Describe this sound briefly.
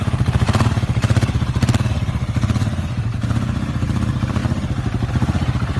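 Husqvarna 701 Enduro's big single-cylinder four-stroke engine running at low revs.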